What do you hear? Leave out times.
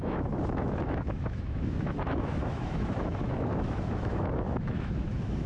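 Heavy wind buffeting on the microphone of a downhill mountain bike at speed, with the tyres running over dry dirt and gravel and the bike rattling and knocking over bumps. A few brief high squeaks come through.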